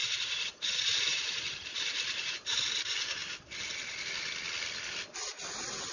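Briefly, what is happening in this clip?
Red incense wood spinning on a large wood lathe as a tool works its surface: a continuous scraping, rasping hiss that swells and dips.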